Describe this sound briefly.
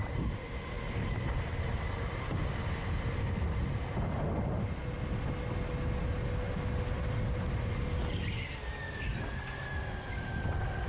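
Electric go-kart at racing pace: a high motor whine that falls in pitch as the kart slows and climbs back as it speeds up, several times over, above a constant rumble of tyres and chassis.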